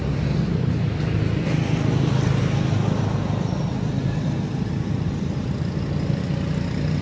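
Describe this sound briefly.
Steady low engine rumble of a motor vehicle.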